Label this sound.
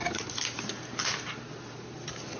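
card pack wrapper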